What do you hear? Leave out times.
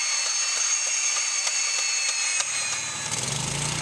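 Power tools running during steel frame fabrication.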